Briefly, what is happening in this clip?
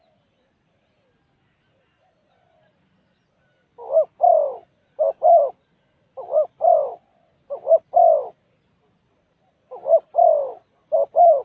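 Spotted dove cooing.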